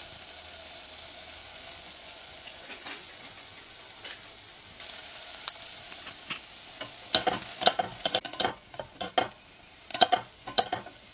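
Chopped onions and garlic frying in olive oil in a stainless steel pot, with a steady sizzle. From a little past halfway, a spatula stirring in the paprika knocks and scrapes against the pot in quick, irregular clacks.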